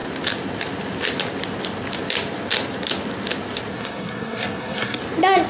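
3x3 Rubik's cube being turned by hand: a dozen or so irregular plastic clicks of the layers snapping round during the final moves of the solve. A short pitched squeak, the loudest sound, comes near the end.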